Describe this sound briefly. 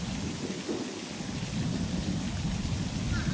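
Wind buffeting the camera microphone outdoors: an uneven low rumble that rises and falls.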